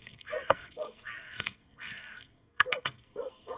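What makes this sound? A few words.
grill sizzle, knife chopping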